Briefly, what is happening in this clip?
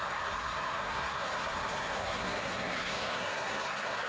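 A freight train of covered sliding-wall wagons, hauled by an electric locomotive, passing close by.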